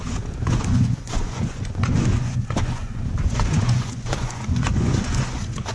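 Skis turning through powder snow: a hissing swish with a low rumble that swells roughly once a second, turn after turn, and scattered sharp clicks and knocks.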